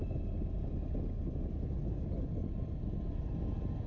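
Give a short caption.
2021 Indian Chief Bobber's V-twin engine running under way, with wind rushing over the microphone.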